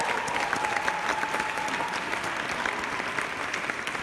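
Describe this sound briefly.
Crowd applauding with dense, steady clapping.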